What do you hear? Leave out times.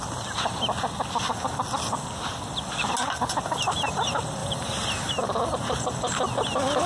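Backyard hens clucking in three runs of quick, rattling clucks while they peck at feed, with a few short high chirps in between.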